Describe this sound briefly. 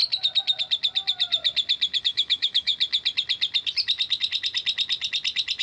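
Fischer's lovebird giving a long chattering trill (ngekek).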